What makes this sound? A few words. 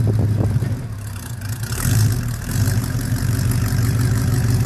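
car engine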